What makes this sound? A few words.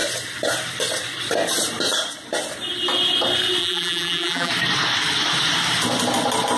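spoon and bowl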